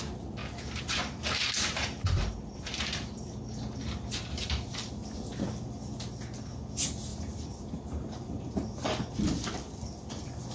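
Chihuahua puppies playing on a tile floor: scattered light clicks and knocks from their scrambling, with dull thumps, the loudest a little over one and a half seconds in and another about nine seconds in. A steady low hum runs underneath.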